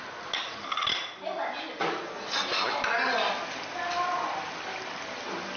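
Plates and bowls clinking on a restaurant table as dishes are moved, with a few sharp clinks around half a second in, over background table chatter.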